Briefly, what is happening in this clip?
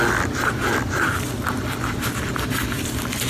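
Latex-gloved hands rubbing and squeezing a deflated latex balloon.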